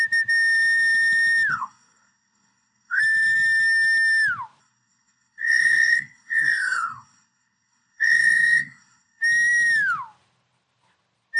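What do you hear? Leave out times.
Snakehead-fish calling whistle, played as an MP3 lure sound.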